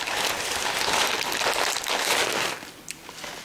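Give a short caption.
Close-miked eating of a cheeseburger with lettuce and chopped pepperoncinis.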